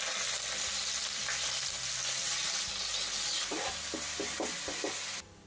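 Chopped onions dropped into hot oil in a wok, sizzling at once, then stirred with a spatula, with a few short taps and scrapes of the spatula on the pan in the last couple of seconds. The sizzle cuts off suddenly just before the end.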